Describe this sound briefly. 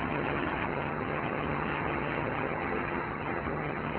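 Muddy floodwater rushing in a steady, even noise of moving water.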